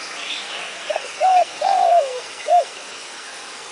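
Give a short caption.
Spotted dove cooing.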